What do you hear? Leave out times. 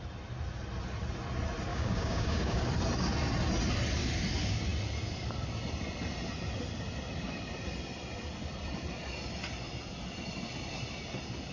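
An EF210 electric freight locomotive passes close by.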